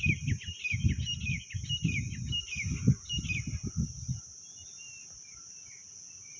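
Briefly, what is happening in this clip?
A steady high-pitched insect drone throughout.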